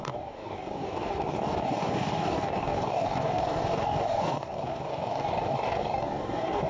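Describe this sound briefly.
Small gas engine of a ridden go-kart-style vehicle running under throttle along a rough dirt and grass track.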